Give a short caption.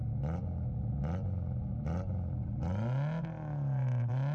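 Datsun Sunny's 1.4-litre pushrod overhead-valve carbureted four-cylinder engine being revved through its exhaust.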